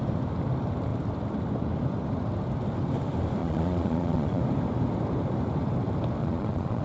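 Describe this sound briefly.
Steady rushing noise of sea surf and wind, mixed with the running motors of outrigger fishing boats heading out through the waves.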